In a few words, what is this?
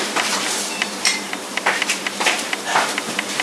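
clicks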